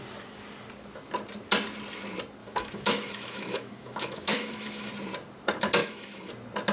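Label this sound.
rotary telephone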